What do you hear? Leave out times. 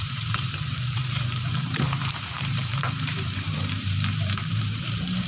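Chicken pieces sizzling in a wok of fried spice paste.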